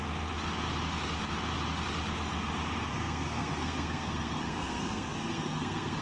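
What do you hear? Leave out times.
Diesel tractor engines, a Mahindra 585 in the lead, running hard under load as they tow a Sonalika tractor stuck in deep mud.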